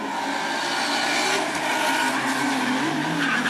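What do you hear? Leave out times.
Race-car engines revving hard as the cars come through a hairpin one after another: pitch climbs through each gear, drops off at each shift or lift, and climbs again, over and over.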